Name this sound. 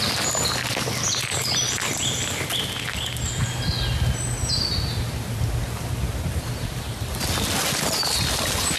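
footsteps, birds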